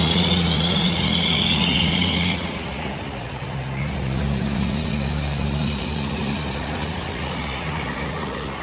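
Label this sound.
semi truck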